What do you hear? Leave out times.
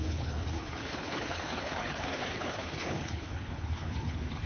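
Jeepney engine running with a steady low drone, heard from inside the passenger cabin.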